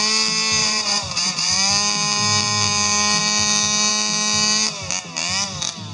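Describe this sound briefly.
Two-stroke chainsaw running at high revs while cutting into a wooden log, its pitch dipping and rising again as the throttle and load change.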